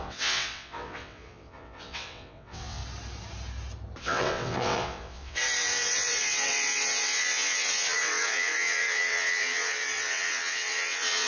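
A few faint scrapes and knocks of handling, then an electric power tool starts abruptly about five and a half seconds in. It runs steadily with a high hiss for about six seconds and is switched off near the end, its pitch falling as it spins down.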